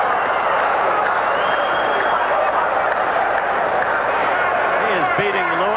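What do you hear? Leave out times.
Boxing arena crowd: a steady din of many overlapping voices.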